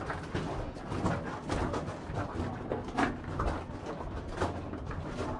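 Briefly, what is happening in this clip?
Footsteps and scuffing of several people walking along the stone and gravel floor of a narrow underground tunnel, with many irregular steps.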